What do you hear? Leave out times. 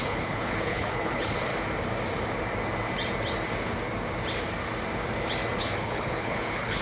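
Excavator diesel engines running steadily in a constant machinery din, with short high chirps that fall in pitch, heard singly and in quick twos and threes about a dozen times.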